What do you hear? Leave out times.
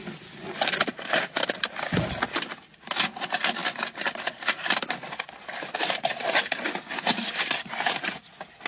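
Belongings being rummaged through by hand: an irregular stream of rustles, scrapes and knocks from plastic bags and hard plastic items being shifted and handled.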